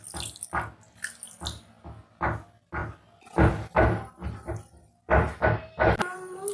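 Water poured into a pan of simmering eggplant curry, then a string of irregular knocks and clatters of cookware, loudest in the second half, with a short ringing tone near the end.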